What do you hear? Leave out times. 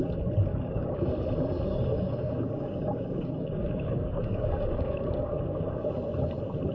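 Heard underwater: a steady low rumble.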